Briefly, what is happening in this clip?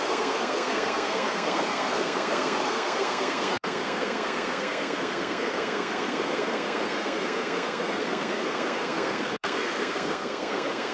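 Water pouring over a small waterfall at a rubber irrigation weir: a steady, constant rushing, broken by a few momentary gaps.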